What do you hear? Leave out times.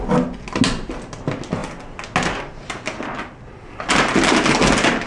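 Thin protective plastic film being peeled off an iMac's glass screen and handled, crinkling and crackling in long spells with a couple of quieter gaps.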